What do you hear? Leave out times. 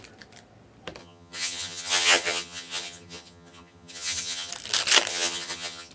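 Panini Prizm Fast Break trading card pack wrappers being torn open and crinkled in the hands, in three spells of crackly rustling with short pauses between.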